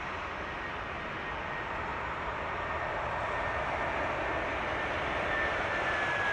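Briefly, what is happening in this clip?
Qantas Airbus A330-300 jet landing: a steady rush of engine noise on short final and through touchdown.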